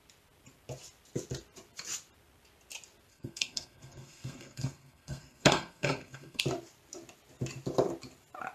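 Scattered light clicks and taps of clear acrylic holder panels and small screws being handled and fitted together, the loudest a little past halfway.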